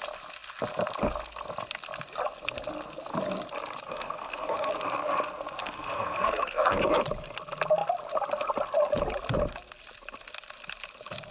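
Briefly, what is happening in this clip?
Underwater sound through an action camera's waterproof housing: a steady watery hiss with a few sharp thuds and irregular knocking and rustling as a speared sea bass struggles on the spear shaft and is handled.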